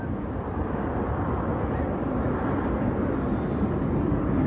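Jet engine noise from the US Navy Blue Angels' F/A-18 Super Hornets flying in formation, growing steadily louder.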